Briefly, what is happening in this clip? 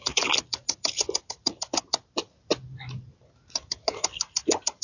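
Runs of rapid sharp clicks.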